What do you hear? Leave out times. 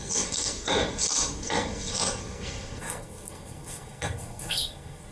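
Green jackfruit being cut on a metal blade.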